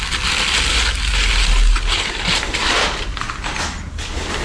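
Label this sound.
plastic and paper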